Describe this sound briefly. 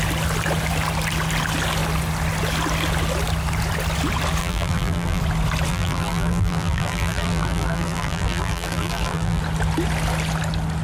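Gentle wavelets of a calm bay lapping at the shore, a soft irregular patter of tiny splashes and trickles. Underneath runs a steady low hum and a low rumble.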